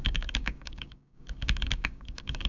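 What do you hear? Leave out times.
Continuous fast typing on a Mode SixtyFive custom mechanical keyboard.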